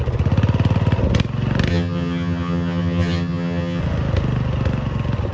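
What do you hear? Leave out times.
Briggs & Stratton engine of a Murray riding lawn mower running fast under a foot throttle pedal.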